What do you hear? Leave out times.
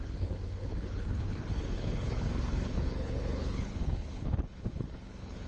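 Motorcycle ride heard from the rider's camera: the engine runs under a steady low rumble of wind on the microphone, rising in pitch several times as the bike accelerates.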